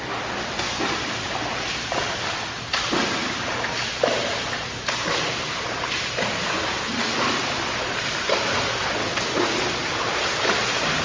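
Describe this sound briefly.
Pool water splashing and churning from a swimmer's front-crawl strokes: a steady wash of water noise broken by uneven splashes.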